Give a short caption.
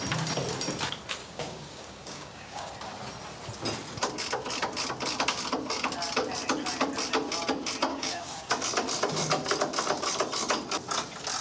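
Metal tools worked at a door lock to force it open.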